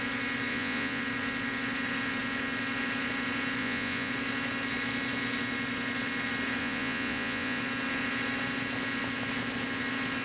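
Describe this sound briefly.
DJI F450 quadcopter in flight, its four 2212 920 kV brushless motors and propellers giving a loud, steady, multi-tone hum.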